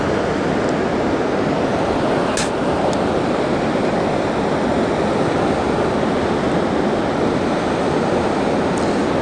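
Steady rushing of a fast-flowing river, with a single sharp click about two and a half seconds in.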